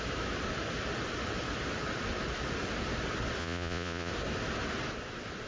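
Steady rushing of stream water, dropping a little in level about four and a half seconds in.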